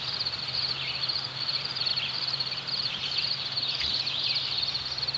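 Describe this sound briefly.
Outdoor chorus of calling animals.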